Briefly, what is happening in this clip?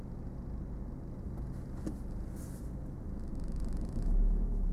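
Car engine heard from inside the cabin. It idles with a steady low hum while the car is stopped.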